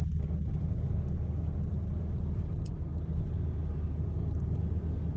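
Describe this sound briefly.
Steady low rumble of car engine and road noise, heard inside the cabin while driving at an even cruising speed.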